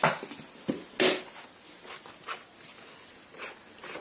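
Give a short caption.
Scattered clicks and knocks as the metal wand and hose of a Numatic Henry vacuum cleaner are handled with its motor switched off.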